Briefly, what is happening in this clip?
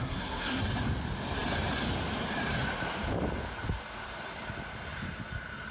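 Locomotive-hauled passenger express passing close by along the platform.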